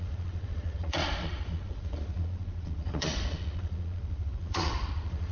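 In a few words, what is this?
clicks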